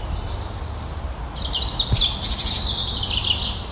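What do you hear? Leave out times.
Birdsong from several small birds chirping and trilling.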